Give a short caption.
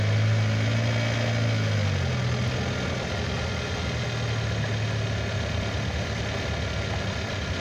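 Kia Sorento's turbocharged engine, heard from a microphone in the engine bay, running as the car pulls away and cruises.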